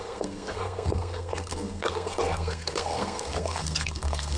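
Close-miked eating: crisp, crunchy bites and chewing of sauce-dipped fried chicken, heard as a scatter of sharp crackles.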